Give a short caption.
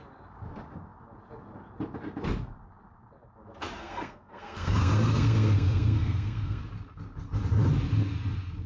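A few sharp clicks and knocks.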